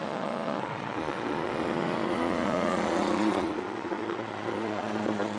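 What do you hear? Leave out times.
Several cars running at speed on a race circuit, their engine notes overlapping and rising and falling in pitch as they accelerate and pass.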